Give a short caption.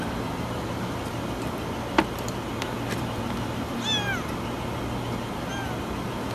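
A kitten trapped inside a washing machine meowing repeatedly in short, very high cries, each rising and falling in pitch.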